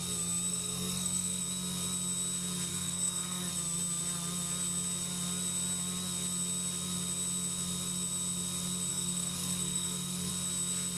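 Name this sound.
quadcopter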